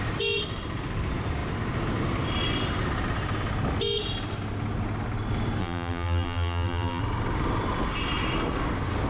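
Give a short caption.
Motorcycle riding along with a steady engine and wind rumble, cut by several short horn toots.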